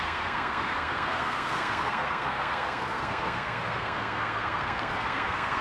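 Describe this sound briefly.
Boeing 777F freighter's GE90 turbofan engines on final approach: a steady, loud jet rush.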